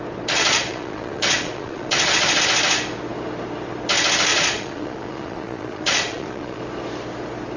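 Canon DSLR shutter firing in continuous bursts: five bursts of rapid clicking, two short ones, then a run of about a second, another of about half a second, and a short one about six seconds in.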